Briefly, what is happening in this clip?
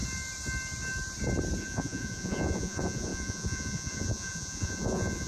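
Railroad grade-crossing bell ringing steadily with the crossing gates down. Under it.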